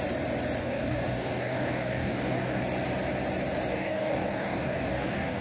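Tractor-driven wheat thresher running steadily: a loud, continuous engine-and-machine drone with no change in pace.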